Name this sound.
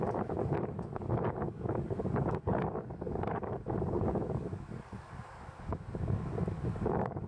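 wind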